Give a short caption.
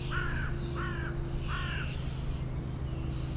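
Outdoor birds calling: a repeated short call in runs of two to four.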